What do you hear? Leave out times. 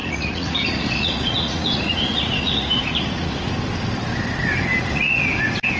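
Small birds chirping and singing on and off.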